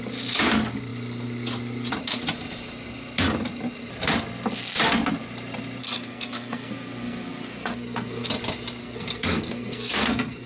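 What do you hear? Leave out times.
Puffed rice cake machine running with a steady electric hum.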